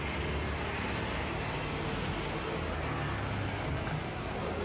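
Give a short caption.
Road traffic passing, with a steady rumble of cars.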